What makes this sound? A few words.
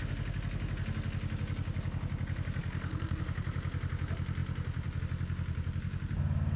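tractor engine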